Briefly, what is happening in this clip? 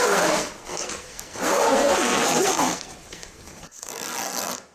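Zipper on a clear plastic blanket storage bag being pulled shut in three strokes.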